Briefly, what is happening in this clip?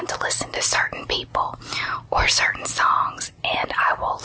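Close-up whispered speech that goes on in short phrases with brief pauses, over a faint steady low hum.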